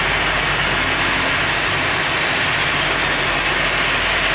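Steady urban background noise, like distant city traffic: an even hiss with a low hum underneath, no sharp events.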